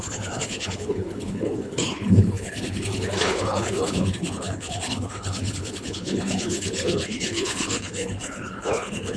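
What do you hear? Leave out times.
Graphite sketch pencil rubbing softly over drawing paper in faint, uneven shading strokes.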